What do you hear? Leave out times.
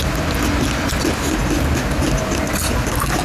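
Close-up chewing and crunching of hard, dry snack noodles, heard as scattered short, crisp crackles.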